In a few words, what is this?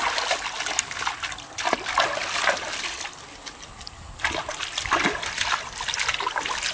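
water splashing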